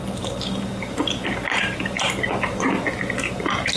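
A person chewing a mouthful of raw ground-beef meatball mix: faint, irregular wet mouth clicks and smacks that begin about a second in.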